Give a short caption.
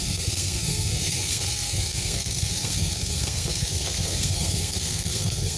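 Chicken breast sizzling on a hot wire grill grate over a wood fire.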